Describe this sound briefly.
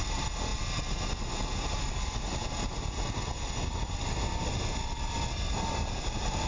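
Zipline trolley running along the steel cable with a thin, steady whine, over heavy wind noise buffeting the microphone at speed.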